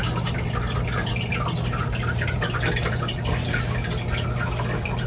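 Nile monitor gulping down a whole baby squid: small wet clicks and squelches from its jaws, coming irregularly over a steady low hum.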